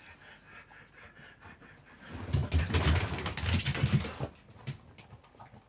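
A bulldog's noisy, rasping breath, a rapid fluttering rasp lasting about two seconds, starting nearly two and a half seconds in.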